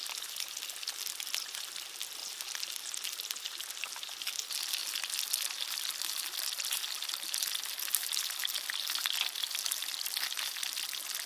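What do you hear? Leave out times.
Fish sizzling in their juices on a clay plate over a wood fire.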